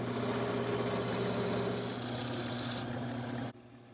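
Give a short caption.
Wood lathe running with a steady motor hum while a hand-held turning tool cuts into the spinning apple-wood handle blank, a scraping hiss of the cut.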